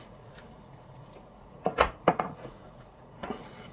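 Stainless-steel wire grill basket being closed and fastened on a wooden cutting board: a few light metal clicks and a knock about halfway through, then a brief rustle.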